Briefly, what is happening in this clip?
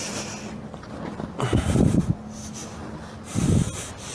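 Handling noise and rustling on a phone microphone as its holder clambers along a wall.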